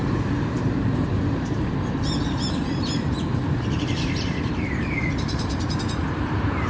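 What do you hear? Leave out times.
Small birds chirping and twittering in short, scattered calls over the steady noise of road traffic.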